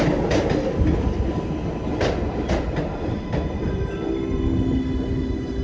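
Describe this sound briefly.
R188 subway train pulling into an elevated station.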